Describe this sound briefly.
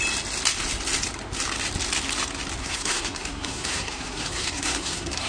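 Clear plastic packaging bag crinkling and rustling in the hands as a metal curtain bracket is worked out of it, many sharp crackles throughout.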